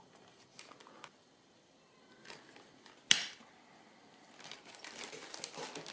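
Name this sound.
plastic bag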